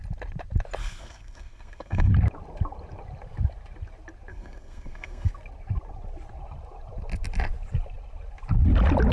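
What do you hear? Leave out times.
Scuba diver breathing underwater through a regulator: two long loud rushes of exhaled bubbles, a thin hiss of inhalation, and scattered clicks and scrapes from handling things on the riverbed in between.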